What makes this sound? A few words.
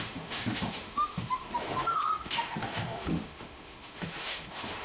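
puppy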